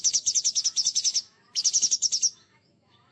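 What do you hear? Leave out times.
Orange-bellied leafbird (cucak cungkok) singing loudly in rough, rapid high-pitched phrases of chattering notes.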